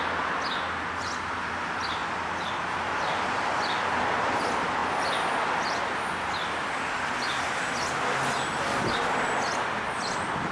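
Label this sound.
traffic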